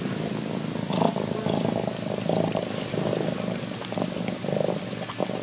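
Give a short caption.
House cat purring steadily while it eats, with a few faint clicks as it feeds from a metal can.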